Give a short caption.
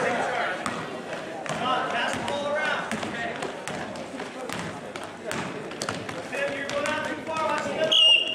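Basketball bouncing on a gym floor in sharp, scattered thuds, over the voices of players and spectators.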